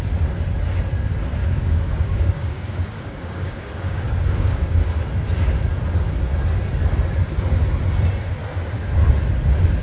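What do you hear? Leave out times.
Freight cars of a long, heavily loaded Canadian National train, boxcars and autorack cars, rolling past on the rails: a steady low rumble that swells and eases as the cars go by.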